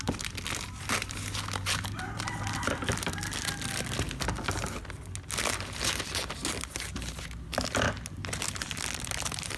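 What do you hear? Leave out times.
A plastic courier mailer bag crinkling and rustling as hands handle it and open it, with dense crackling of the thin plastic throughout.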